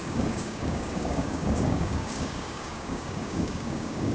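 Thunder rumbling over steady heavy rain, the low rumble swelling and fading several times and loudest about two seconds in.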